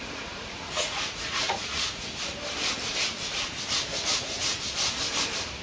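A cat pawing in a wooden dresser drawer and dragging out a sock, its paw and claws scraping and rustling: a quick series of scratchy strokes that starts about half a second in and stops shortly before the end.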